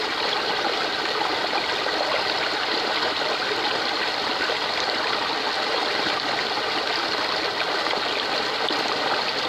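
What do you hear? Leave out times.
Shallow woodland stream flowing steadily over stones and leaf litter, fed by a small cascade: an even, continuous babble and trickle of running water.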